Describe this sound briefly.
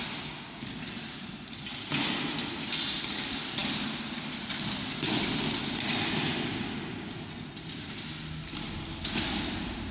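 Repeated knocks and clattering of costume plate armour as actors move through a fight. There are about ten sudden hits, each trailing a long echo.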